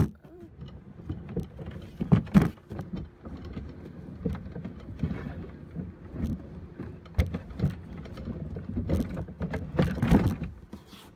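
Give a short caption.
Backyard roller coaster cart rolling down its track.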